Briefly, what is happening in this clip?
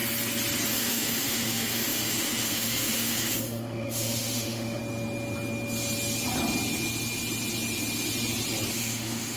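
A Bodor laser tube cutting machine cuts a square steel tube.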